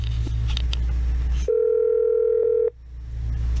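A telephone line tone on a recorded call: one steady beep lasting just over a second, set in low hum and line noise.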